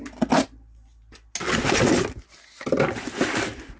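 Cardboard box being opened: a short, sharp rip of packing tape slit with a utility knife about half a second in, then two longer stretches of cardboard flaps scraping and crinkling as they are pulled open.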